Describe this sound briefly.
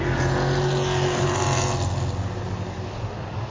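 Stock car engines racing around a paved oval track.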